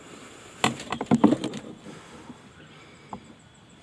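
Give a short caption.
Sharp knocks and clicks: two single ones.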